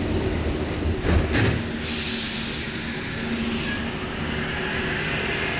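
MP89CC rubber-tyred métro train running between stations, heard from inside the car: a steady rushing noise from the tyres and running gear, with two sharp knocks close together about one and a half seconds in. A thin high whine comes in near the end.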